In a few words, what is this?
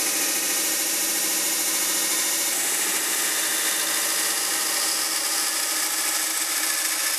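belt grinder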